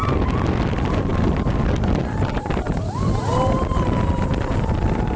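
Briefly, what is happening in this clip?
Wind buffeting the microphone over the rumble of a roller coaster in motion.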